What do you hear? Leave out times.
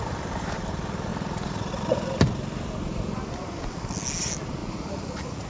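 Steady low mechanical hum like a running motor.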